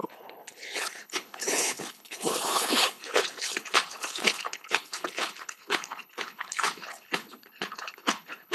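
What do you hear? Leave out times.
Close-miked mouth chewing big spoonfuls of spicy bibimbap mixed with kimchi and seasoned vegetables: dense, irregular wet crunching and smacking clicks.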